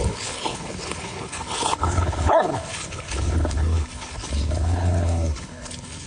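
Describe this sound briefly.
Dogs vocalising.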